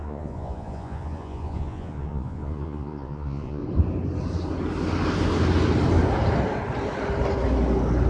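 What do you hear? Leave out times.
Road traffic passing on a busy multi-lane road.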